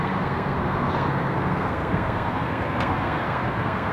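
Steady outdoor traffic noise: a constant low rumble and hiss of vehicles.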